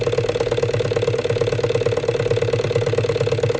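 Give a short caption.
Antique Bing hot air engine running, with its belt-driven toy beet cutter. A few faint clicks come first.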